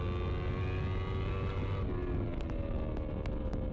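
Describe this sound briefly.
Kawasaki Versys motorcycle running on a bare exhaust pipe with the muffler removed, ridden under power. Its engine note climbs and drops sharply several times as it shifts up through the gears.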